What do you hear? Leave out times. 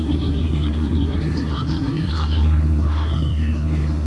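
Outdoor ambience.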